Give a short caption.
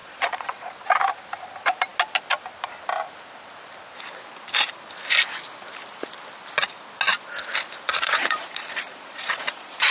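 A run of small clicks, clinks and short scrapes from hands-on camp work. A homemade metal-can alcohol stove with a mesh top and its snuffer lid are handled, a small plastic trowel scrapes through soil and dry leaves, and a thin folding metal stand is set around the stove.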